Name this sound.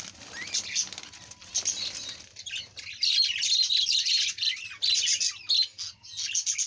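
budgerigar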